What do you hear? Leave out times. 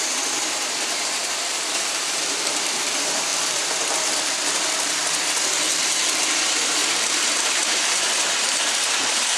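Model railway locomotive running steadily while hauling a long train of wagons, its electric motor and gears whirring and the wheels rattling over the track with a continuous hissing clatter.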